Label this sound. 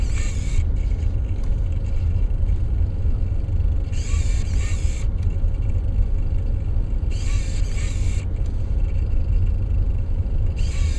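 servo motor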